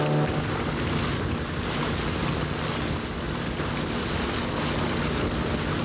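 Wind buffeting the microphone over a steady rush of water from a boat. A steady motor hum stops abruptly about half a second in.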